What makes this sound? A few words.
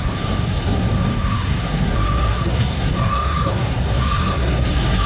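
reversing alarm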